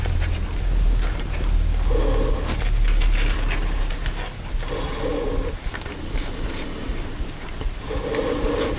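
Paracord strands rubbing and sliding against each other and the fingers as a knot is worked and pulled through by hand: faint, scattered scratching and rustling.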